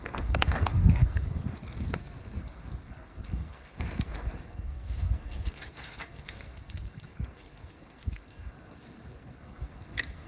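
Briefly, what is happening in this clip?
Water sloshing and trickling as raw pork rib pieces are rinsed by hand in a pan of water, with a few short knocks of cookware and utensils.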